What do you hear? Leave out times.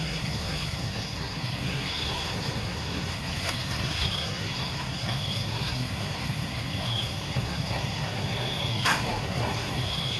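Outdoor ambience.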